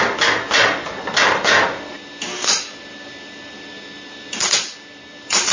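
A quick run of about half a dozen sharp metal-on-metal taps as the steel exhaust-crossmember bracket is knocked into square on the frame. A short crackle follows, and near the end a MIG welder strikes an arc and crackles steadily, tack-welding the bracket.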